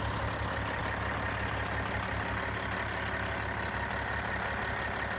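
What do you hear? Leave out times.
Caterpillar C-15 straight-six diesel in a Peterbilt 379 running at idle.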